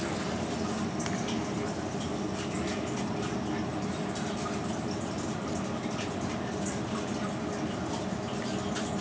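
Steady low hum with an even hiss and a few faint scattered ticks.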